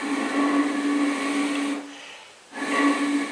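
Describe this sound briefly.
Glass jam-jar pulse jet resonating with a steady hollow hum over a breathy hiss, in three bursts.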